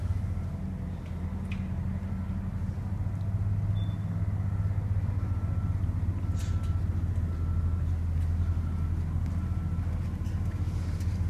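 Steady low rumble, like an engine idling, with faint short high-pitched tones recurring about once a second and a few brief clicks.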